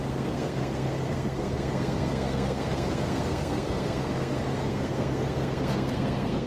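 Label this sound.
outboard motor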